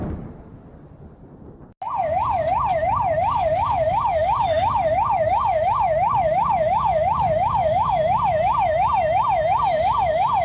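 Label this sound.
siren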